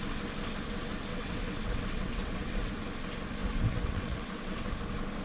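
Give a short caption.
A vehicle engine idling steadily, a low rumble with a constant hum.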